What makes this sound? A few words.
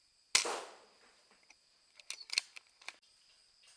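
air rifle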